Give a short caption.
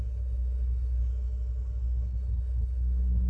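Deep, steady rumbling drone from a contemporary piece for violin, double bass and home-made mechanical instruments.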